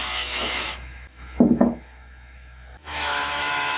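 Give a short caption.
Electric motor spinning a buffing wheel, with a steady low hum.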